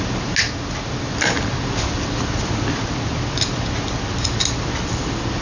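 Light clicks and taps from handling a brass lens helicoid and a wooden applicator stick while greasing the focusing thread: two sharper clicks under half a second in and about a second later, then a few fainter ticks, over faint room hiss.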